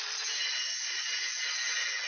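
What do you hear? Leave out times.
A few light clicks.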